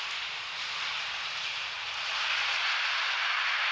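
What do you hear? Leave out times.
Jet engines of an Airbus A320-family airliner on its landing roll just after touchdown.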